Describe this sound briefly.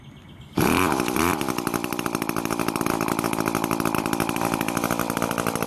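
Echo stick edger's small two-stroke engine, its carburettor's low-speed screw opened for a richer mixture.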